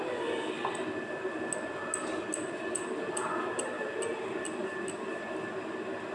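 Kitchen range hood fan running steadily with a faint whine. Light, regular ticks come about two to three times a second through the middle.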